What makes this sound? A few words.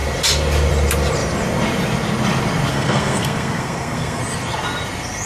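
outdoor ambience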